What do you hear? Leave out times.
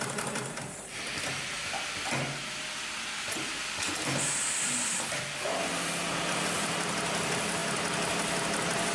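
Computer-controlled industrial pattern sewing machine running a stitching cycle: a steady mechanical running and rattling of the needle drive and moving template carriage.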